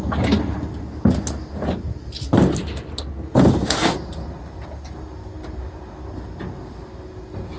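Several sharp metallic knocks and short clattering rattles from the steel barbecue and its grates in the first half, the longest about two and a half and three and a half seconds in. After that only a steady low hum remains.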